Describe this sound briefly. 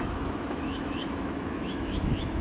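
Excavator diesel engine running steadily while it works a hydraulic earth auger.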